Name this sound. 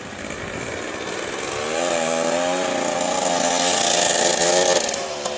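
mini bike engine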